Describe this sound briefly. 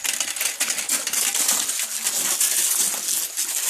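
Rustling and scraping of a handheld camera's microphone while its holder walks, with quick footsteps on paving stones.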